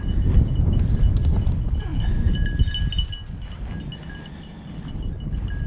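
A bird dog's collar bell jingling in short bursts at two pitches as the dog runs, over the low rumble of footsteps through grass.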